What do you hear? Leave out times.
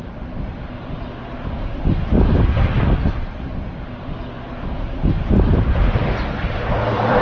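Propeller aircraft engines droning.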